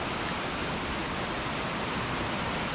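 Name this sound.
river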